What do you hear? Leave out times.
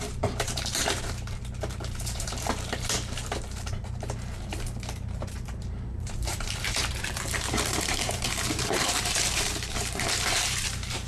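Plastic packaging crinkling and rustling in the hands as a pack of toploaders (rigid plastic card holders) is opened, with scattered sharp clicks and snaps of the plastic.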